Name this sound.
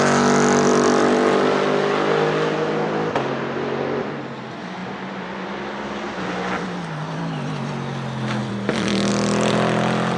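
race car engine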